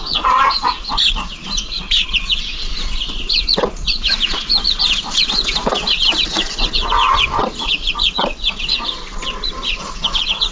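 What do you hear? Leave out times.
A flock of baby chicks peeping in a dense, continuous high-pitched chorus.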